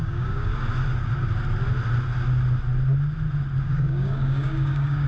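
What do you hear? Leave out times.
Porsche 911 flat-six engines running hard while drifting on snow.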